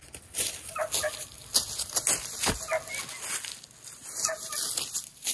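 Footsteps crunching irregularly over dry grass and fallen leaves, with a few brief pitched sounds among them.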